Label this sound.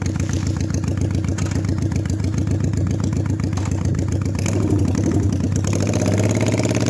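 motorcycle engine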